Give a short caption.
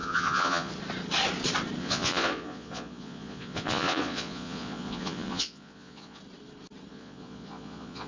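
Metal tools and small steel parts clinking and tapping irregularly as a miniature locomotive tender's steel chassis is unbolted and stripped, over a steady low hum.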